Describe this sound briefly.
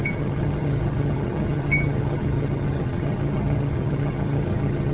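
Distant DB class 218 diesel locomotive, fitted with a snowplough, running as it slowly approaches; a steady low rumble.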